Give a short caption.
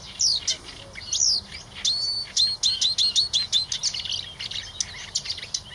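Reed-type (Acrocephalus) warbler singing: a long, fast, unbroken run of varied scratchy chattering and whistled notes.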